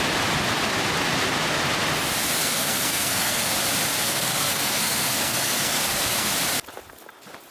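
Rainbow Falls, a tall waterfall, giving a loud, steady rushing roar of falling water. The roar turns hissier about two seconds in and cuts off suddenly about seven seconds in, leaving much quieter sounds.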